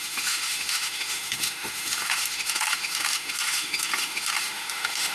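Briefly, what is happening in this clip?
The lever of a hand-operated pressure test tank pumped over and over, making rapid, irregular metallic clicks and clacks as pressure is built up in the water chamber.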